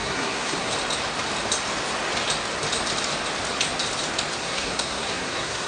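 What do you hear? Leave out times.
Heavy typhoon rain falling on roofs and the wet street: a steady, dense hiss with scattered sharper drop ticks.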